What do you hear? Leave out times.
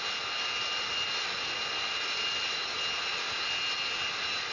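F-35 fighter's jet engine running with a steady high whine.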